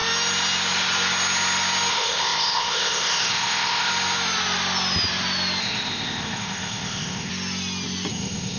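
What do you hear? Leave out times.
DeWalt router with a bearing-guided dovetail bit cutting a dovetail mortise into the timber.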